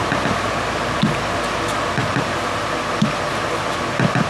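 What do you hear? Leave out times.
Small wood-mounted rubber stamp being inked on an ink pad and pressed onto card stock on a desk: about a dozen soft, irregular taps and clicks.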